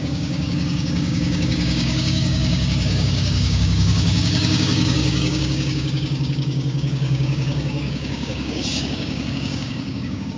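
An engine idling steadily, a low pulsing drone that swells a little in the middle and eases near the end.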